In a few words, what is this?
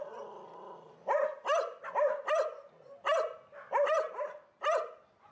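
dog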